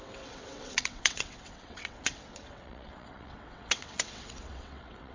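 Pruning shears snipping through frost-damaged Salvia Amistad stems: about nine short, sharp snips at uneven intervals, several in quick succession around a second in.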